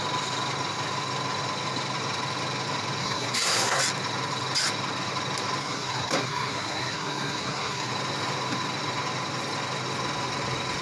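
Clear plastic wrapping sheet rustling and crinkling in two bursts about three and a half and four and a half seconds in, followed by a single sharp click, over a steady mechanical hum with a thin high whine.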